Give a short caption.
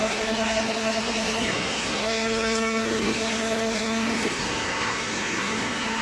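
Fully automatic hydraulic waste-paper baler running: a steady mechanical din with a hum and whine from its hydraulic power unit.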